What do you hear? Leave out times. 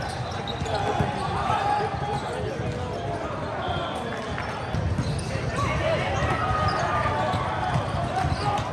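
Volleyballs being struck and hitting the court during play, with players' shouts and crowd voices throughout.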